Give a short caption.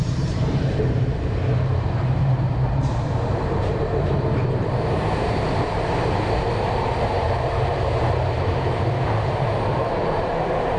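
Steady rumble of a moving passenger train heard from inside the carriage: wheels running on the rails.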